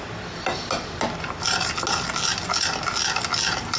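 Metal spoon stirring a thick gelatin, water and glucose syrup mixture in a ceramic bowl, clinking and scraping against the sides. There are a few sharp clinks in the first second or so, then steady scraping strokes at about three a second.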